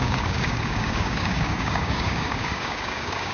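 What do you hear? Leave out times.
Fountain jet splashing steadily into an ornamental pool.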